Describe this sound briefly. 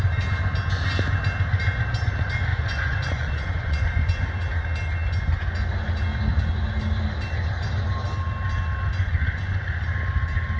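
Amtrak passenger train of Amfleet coaches with a cab car rolling past over a grade crossing, a steady low rumble of wheels on rail. Over it a crossing bell rings rapidly and evenly throughout.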